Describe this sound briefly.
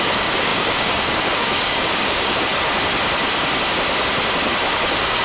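Helicopter hovering under a hoist load: a steady, loud rushing of turbine, rotor and rotor wash at the open cabin door, with a faint high whine running through it.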